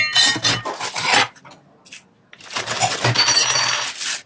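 Kitchen handling sounds: a brief ringing metallic clink at the start, then two stretches of noisy rustling and scraping, each lasting one to two seconds.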